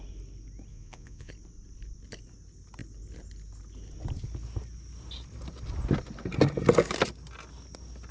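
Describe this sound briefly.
Handling noises in a fishing kayak: scattered clicks and knocks of hands on the plastic hull and tackle.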